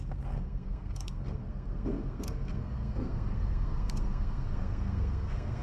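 A handful of sharp metallic clicks from a small socket ratchet and its socket working the banjo bolt of a braided brake hose onto a hydraulic brake master cylinder, as the fitting is snugged down. A steady low rumble runs underneath.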